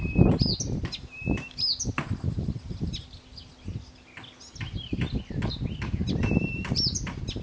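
Blyth's reed warbler singing: short high phrases repeated over and over, each an arching note followed by a level whistle, with wind rumbling on the microphone.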